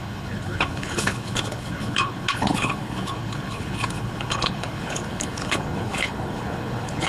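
Light metallic clicks and clinks, about a dozen scattered irregularly, as a star-wheel adjuster is worked into place by hand between a pair of steel drum-brake shoes. A faint steady low hum runs underneath.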